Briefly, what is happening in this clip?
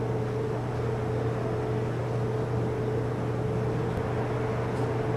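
A steady low mechanical hum with a faint held tone above it, unchanging throughout.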